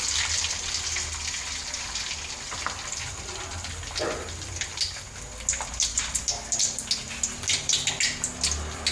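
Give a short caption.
Beaten egg frying in hot cooking oil in a wok: a steady sizzle.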